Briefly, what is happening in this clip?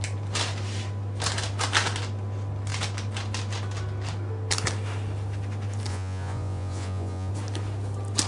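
Hands pressing and crimping the rim of flatbread dough on a parchment-lined metal baking tray.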